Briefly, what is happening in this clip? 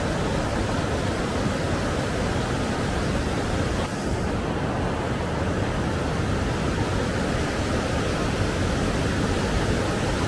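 Rain-swollen mountain river rushing in spate, a loud steady roar of fast, high water.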